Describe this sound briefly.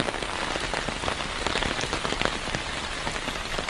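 Heavy rain falling on an umbrella held overhead: a dense steady hiss of rain with many separate drops striking, swelling a little now and then.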